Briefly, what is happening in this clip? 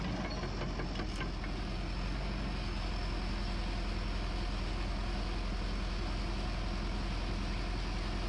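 Caterpillar D4H crawler dozer's four-cylinder Cat 3304 diesel engine running steadily under load as the machine pushes soil with its blade.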